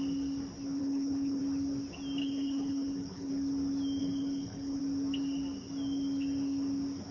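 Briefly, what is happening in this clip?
A steady low tone.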